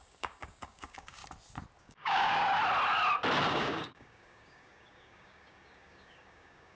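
Car tyres skidding in one loud screech of about two seconds, with a brief break in the middle, during a hit-and-run. It is preceded by a run of sharp clicks and knocks and followed by a steady low hiss.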